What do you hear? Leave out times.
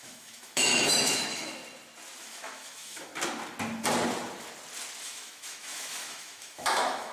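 Waste being dropped into plastic recycling bins: a series of loud clattering thuds.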